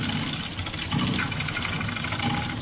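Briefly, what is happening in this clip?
A motor running steadily, with a fast, even mechanical clatter over a low hum.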